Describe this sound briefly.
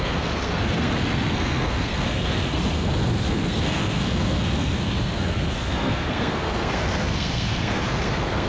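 Wind buffeting the camera's microphone during a steady ski descent, a continuous low rush, with the skis hissing and scraping over groomed and chopped-up snow.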